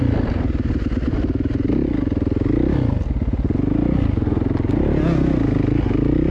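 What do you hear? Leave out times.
Off-road dirt bike engine under way on a rough trail, its pitch rising and falling repeatedly as the throttle is opened and closed.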